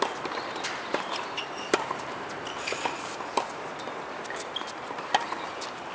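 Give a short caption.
Tennis balls struck by rackets and bouncing on an outdoor hard court during play.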